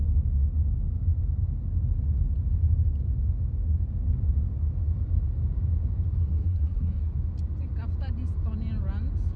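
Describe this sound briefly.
Car interior noise while driving: a steady low rumble of engine and road heard inside the cabin.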